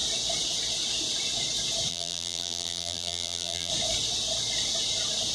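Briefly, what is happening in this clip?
Steady running noise inside a city bus: a high, even hiss with a wavering mid-pitched whine under it.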